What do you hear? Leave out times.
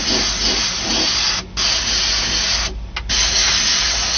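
Airbrush spraying paint.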